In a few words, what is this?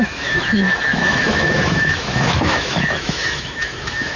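lion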